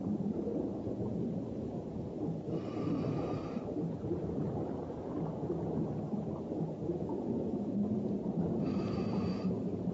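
Scuba diver breathing through a demand regulator underwater: two inhalations about six seconds apart, each about a second long with a whistling hiss, and a low rumble of exhaled bubbles between them.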